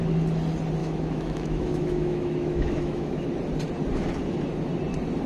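Steady cabin noise of an airliner rolling on the ground after landing, heard from inside the cabin: a low even rumble with a constant engine hum.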